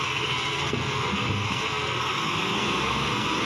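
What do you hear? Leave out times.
Side-loading garbage truck running while its automated arm lifts and empties wheelie bins, with a few sharp knocks from the bins and arm.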